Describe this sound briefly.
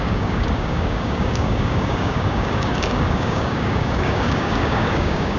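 Steady wind on the microphone over surf washing against the rocks below, with a few faint clicks.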